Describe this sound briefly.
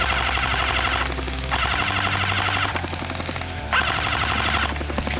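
Airsoft rifles firing on full auto: three bursts of rapid clicking shots.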